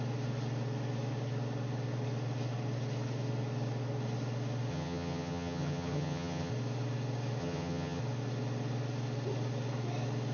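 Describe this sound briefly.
Steady low hum of a fan motor running, with an even hiss over it.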